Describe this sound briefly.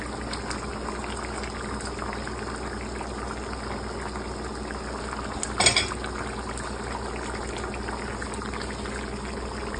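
Beef rendang curry bubbling steadily in an uncovered wok, the sauce being simmered down to thicken. A few brief knocks sound over it.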